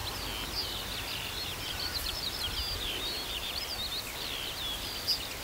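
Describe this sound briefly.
Songbirds singing in a continuous run of quick chirps and trills, over a low steady rumble.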